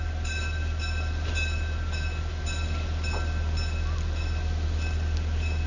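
Diesel locomotive idling with a steady low rumble while a railroad bell rings about twice a second.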